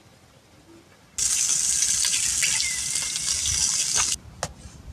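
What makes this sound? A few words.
water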